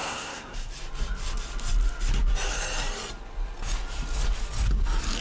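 Chinese cleaver slicing skin-on pork belly with a fried rind on a wooden chopping board. Several rasping strokes sound as the blade saws through the crackled rind, with dull knocks as it meets the board.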